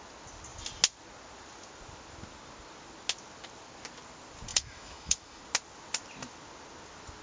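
An eating utensil clinking against a metal camping pot while food is eaten from it: a handful of separate sharp clinks, the loudest about a second in.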